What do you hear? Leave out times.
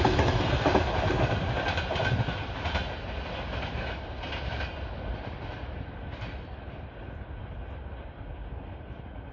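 EP2K passenger electric locomotive hauling a passenger train past.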